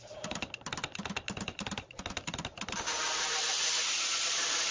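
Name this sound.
angle grinder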